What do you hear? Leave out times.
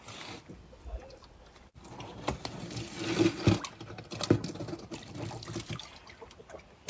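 Water splashing and dripping around a landing net with a fish in it as the catch is handled, with irregular sharp knocks and rustles.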